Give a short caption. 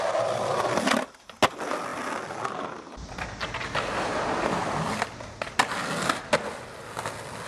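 Skateboard wheels rolling on concrete, broken by many sharp clacks of the board popping and landing, across a string of separate clips.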